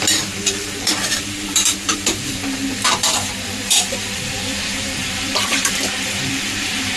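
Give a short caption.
Metal spatula scraping and knocking against a steel kadai while brinjal and potato pieces are stirred in hot spiced oil, over a steady frying sizzle.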